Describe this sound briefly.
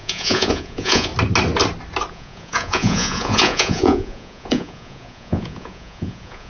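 A cable being worked through a tight gap in a computer's sheet-metal chassis beside the optical drive: irregular rubbing and scraping, with a few sharp clicks spread through.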